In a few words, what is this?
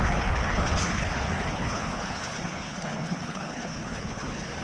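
surf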